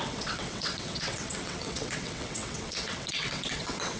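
Carbonated kombucha fizzing in a glass: a faint, irregular crackle of tiny pops from bursting bubbles, a few louder pops near the end as the glass comes close.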